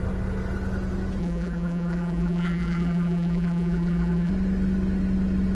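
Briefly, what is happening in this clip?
Ravo 540 street sweeper running at a steady idle, heard inside the cab as a low drone.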